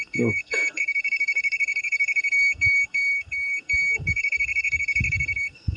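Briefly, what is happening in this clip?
Homemade ionic long range locator's buzzer sounding a rapid, high-pitched pulsing beep, broken by a few short gaps, set off by the mobile phone held close to its antenna.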